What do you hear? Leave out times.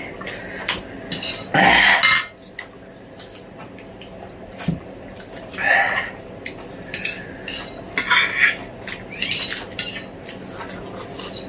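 Forks clinking and scraping on glass plates as two people eat noodles, many small clicks throughout. A few louder, sharper sounds stand out.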